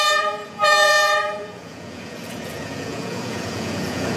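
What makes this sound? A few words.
train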